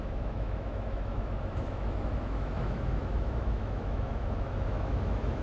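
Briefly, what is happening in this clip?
Heavy diesel machinery running steadily.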